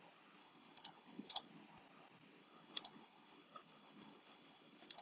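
Computer mouse clicking, faintly: four short, sharp clicks, some heard as quick double ticks, spaced one to two seconds apart.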